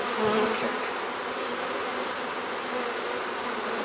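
Honeybees buzzing in flight around an open hive, a steady hum with single bees droning close past now and then; many are in the air because they have just been released from a nuc box.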